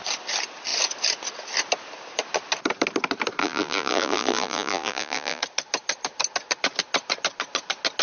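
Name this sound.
hoe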